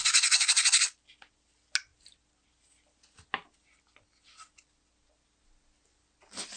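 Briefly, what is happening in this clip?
Rusty metal pencil sharpener parts being scrubbed in a tub of rust remover: a dense, fast scratching in two long stretches.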